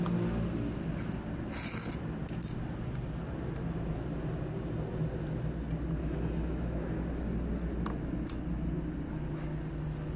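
Scattered clicks and a short scrape as the metal and plastic parts of a Yamaha XJ900S Diversion carburettor bank are handled and pried apart, over a steady low rumble.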